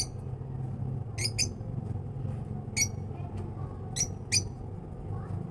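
Lovebird giving short, shrill, high-pitched squawks, six in all, several in quick pairs, over a steady low background hum.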